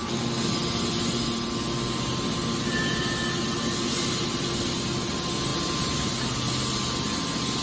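Hydraulic scrap metal baler running, its pump unit giving a steady hum while the hydraulic cylinder lowers the press lid over the scrap.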